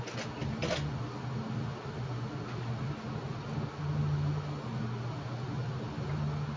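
Steady low mechanical hum, fan-like, wavering in level, with a quick run of sharp clicks in the first second, the last one the loudest.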